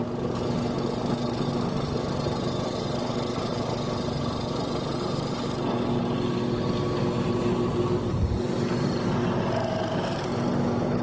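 Drill press motor switched on at the start and running steadily as its hollow-chisel mortising attachment, an auger spinning inside a square chisel, is plunged into the wood to cut a square mortise.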